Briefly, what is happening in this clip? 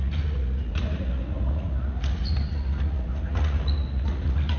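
Badminton rally on a wooden gym floor.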